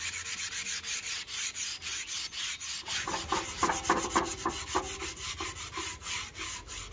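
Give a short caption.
Small angle grinder with a sanding pad running steadily with a thin whine as it sands a wooden axe handle.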